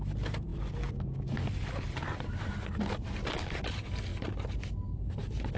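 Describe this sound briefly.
Brown kraft-paper bag crinkling and crumpling as it is handled and opened by hand, an irregular run of rustles with a few sharper, louder crackles.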